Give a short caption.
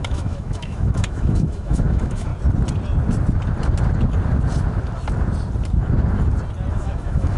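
Indistinct voices of people talking over a steady low rumble, with many short knocks and scrapes from spades digging into dry soil.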